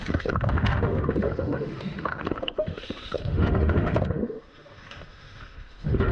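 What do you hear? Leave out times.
Scuba diver's exhaled bubbles from the regulator, heard underwater.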